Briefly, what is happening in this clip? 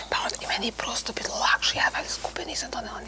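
Whispered conversation between two women, low voices going on throughout.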